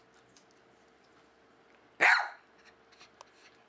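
A Bichon Frise barks once, a single sharp bark about two seconds in.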